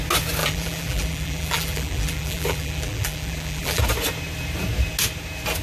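Scattered light clicks and taps of a hard plastic Nerf blaster shell and small hand tools being handled, with one sharper click about five seconds in. Under them runs the steady low hum of a 3D printer working.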